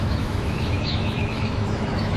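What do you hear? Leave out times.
Crystal set's reception has dropped out while the cat's whisker is moved over the crystal detector in search of a sensitive spot, leaving a steady low hum and hiss. Birds chirp a number of times in the background.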